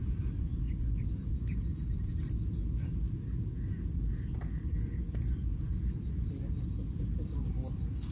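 Insects chirping in short trains of rapid high pulses, several bursts of about a second each, over a steady low rumbling noise.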